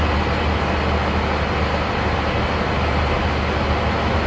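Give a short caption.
Bus engine and road noise heard from inside the cabin while driving.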